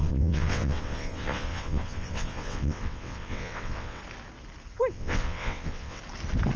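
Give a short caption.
Mountain bike ridden fast down a dirt trail, heard from a helmet camera: wind buffeting the microphone, tyres on loose dirt, and rattles and clicks from the bike over bumps.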